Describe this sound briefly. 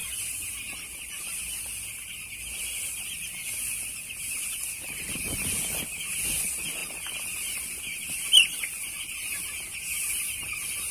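A flock of eight-day-old broiler chicks peeping continuously in a dense, high-pitched chorus.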